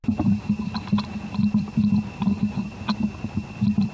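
Irregular crackling and rustling of dry fallen leaves as monkeys move and handle things among them, a string of short uneven clicks, over a faint steady high tone.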